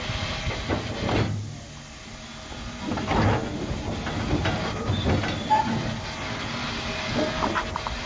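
Narrow-gauge steam train running, heard from right behind the locomotive's tender: a steady low rumble with irregular clanks and knocks, dipping briefly quieter about one and a half seconds in.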